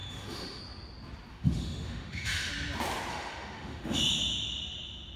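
Squash rally: the ball thuds off rackets and walls, the loudest thud about one and a half seconds in, while court shoes squeak on the wooden floor, with a long, strong squeak about four seconds in.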